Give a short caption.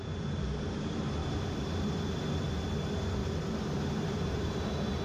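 Jet engines running on a carrier flight deck, heard from the EA-18G Growler's cockpit: a loud, steady rush with a thin high whine.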